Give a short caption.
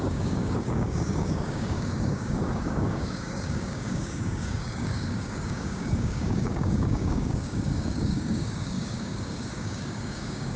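Helicopter running on the ground with its rotors turning: a steady, loud rotor and turbine noise with a steady high whine above it.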